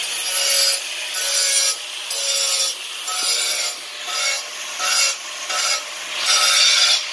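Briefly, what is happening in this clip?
Handheld electric angle grinder with an abrasive disc grinding the edge of a hole in a ceramic tile to widen it. The motor runs steadily while the disc is worked back and forth.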